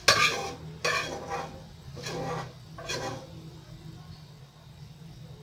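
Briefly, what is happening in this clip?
A metal spoon scraping and knocking against a non-stick frying pan in a quick run of about a dozen strokes, scooping the last of the fried rice into a bowl.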